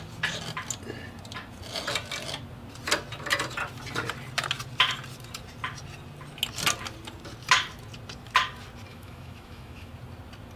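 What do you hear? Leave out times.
Hands working a car's wiring harness: irregular clicks, taps and rubbing of wires, plastic and small metal parts, over a steady low hum.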